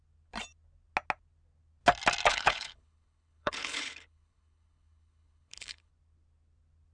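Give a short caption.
Sharp, separate clicks and clinks of small plastic dice dropped into a ceramic dish.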